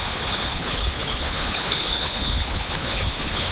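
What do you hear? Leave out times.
Tropical forest ambience.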